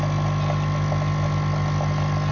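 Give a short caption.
Krups capsule coffee machine's pump buzzing steadily as it brews coffee into a glass mug.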